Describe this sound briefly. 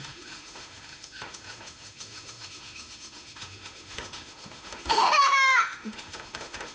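Metal wire whisk stirring a thick glue slime mixture in a plastic bowl, a fine, rapid clicking and scraping.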